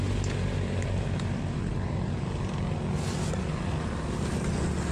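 A few sharp clicks as a Yamaha scooter's key switch is turned and the seat latch released, then a brief rustle of a plastic bag being pulled from the under-seat storage, over a steady low rumble.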